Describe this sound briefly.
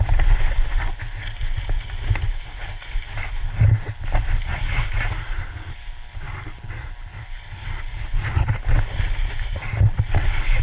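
Wind buffeting an action camera's microphone during a fast ski descent, a heavy uneven rumble, with skis hissing and scraping through soft snow as the skier turns.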